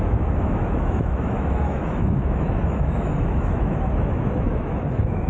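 Steady wind rumble and road noise picked up by a roof-mounted 360 camera's microphone on a moving car in city traffic.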